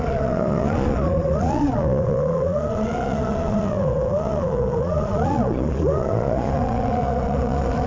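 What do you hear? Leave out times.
FPV quadcopter's brushless motors and propellers whining from onboard.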